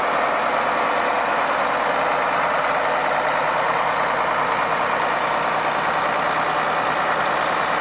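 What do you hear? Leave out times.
Case 504 8.3-litre six-cylinder turbo diesel of a 1972 Case 1370 tractor running steadily, the tractor standing still.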